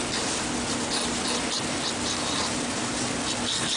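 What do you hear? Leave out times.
Fountain pen nib (a circa-1955 Onoto De La Rue) scratching across paper in quick short strokes, in clusters with brief pauses between them. A faint steady low hum lies underneath.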